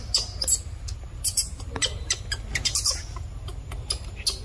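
Newborn monkey squeaking: about a dozen short, sharp, high-pitched squeaks in quick, irregular succession.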